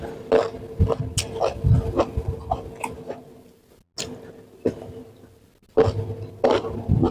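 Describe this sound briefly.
Close-miked chewing of raw leunca berries and eating with the fingers: sharp crunches and wet mouth sounds come in two spells, with a short pause between them.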